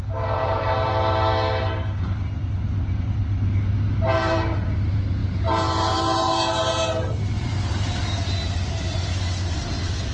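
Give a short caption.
A freight train rolling past with its wheels clacking over the rail joints. After a sudden cut, a diesel freight locomotive's engines run as it draws nearer, and its multi-chime air horn sounds the grade-crossing signal: two long blasts, a short one and a long one.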